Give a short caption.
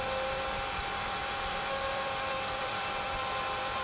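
Dremel rotary tool in a drill-press stand, used as a mini milling machine, running with a steady high whine while its bit cuts a slot in a plastic sheet; the pitch wavers slightly as the cut loads the motor.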